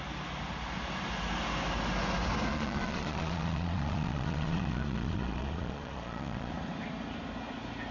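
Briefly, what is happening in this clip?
A diesel on-track engineering machine passing along the main line.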